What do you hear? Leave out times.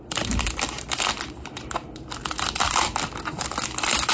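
Clear plastic wrapper of a packaged brownie crinkling as it is handled and opened. A few light clicks come first.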